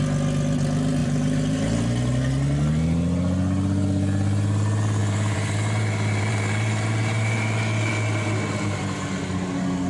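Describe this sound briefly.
A car engine running at a steady idle.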